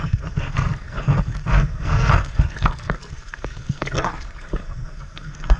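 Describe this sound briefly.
Water sloshing and splashing around an action camera held at the surface while a swimmer kicks with fins, with a heavy low rumble of water against the camera and many small uneven splashes and gurgles.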